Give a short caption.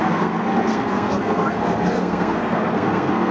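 A pack of bomber-class stock cars racing on a short oval track, their engines making a loud, steady drone that holds without a break.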